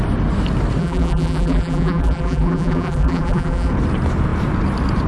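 Steady wind rumble on the microphone, a constant low noise with no break.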